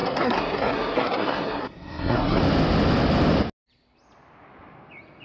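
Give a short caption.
Birds chirping in repeated short calls over a quiet outdoor background.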